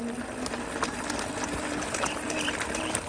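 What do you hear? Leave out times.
Electric bicycle ridden over a rough unpaved track: a steady rumble of tyres on the ground with scattered small rattles and clicks as it goes over bumps, and a faint low hum underneath.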